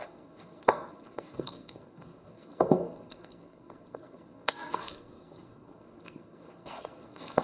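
Children eating instant noodles: quiet chewing and mouth sounds, with a few short clicks and knocks scattered through. The loudest comes about three seconds in.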